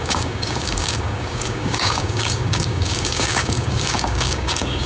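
A hand squeezing and mixing a coarse, moist batter of ground chana dal and chopped onion in a ceramic bowl: soft crunching and squishing with scattered small clicks, one sharper click about two seconds in.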